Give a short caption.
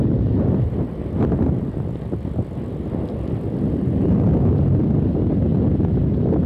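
Wind buffeting the microphone of a camera on a moving bicycle: a loud low rumble that starts abruptly, dips for a moment.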